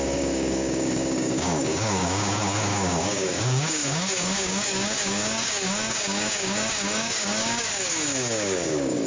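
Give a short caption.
Chinese two-stroke chainsaw engine running while its carburetor is tuned.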